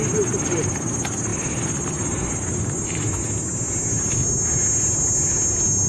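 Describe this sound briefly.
Insects shrilling in a steady high-pitched drone.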